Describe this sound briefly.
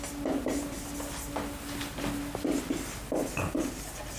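Marker pen writing on a whiteboard: a run of short, irregular strokes and taps as letters are drawn.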